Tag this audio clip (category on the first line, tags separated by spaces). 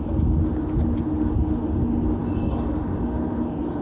Sound effects > Vehicles
city Tampere traffic tram